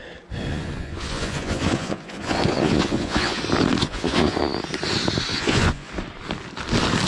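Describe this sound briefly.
Camping gear being handled while pitching camp: crinkling, rustling fabric with many irregular knocks and clicks, and a few brief squeaks.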